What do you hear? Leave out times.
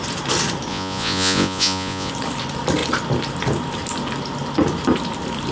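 Kittens eating from small ceramic saucers on a wooden floor: irregular clinks and taps as the saucers are nudged, with wet lapping and chewing.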